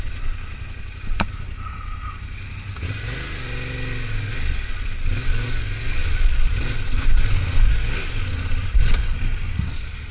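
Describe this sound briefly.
Yamaha Ténéré 700's parallel-twin engine running under changing throttle on a rough dirt trail.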